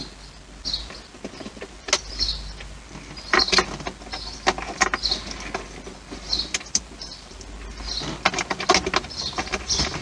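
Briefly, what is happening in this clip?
Scattered small plastic clicks and taps from handling the back of a Mercedes R107 instrument cluster, as bulb holders and plugs are seated and checked.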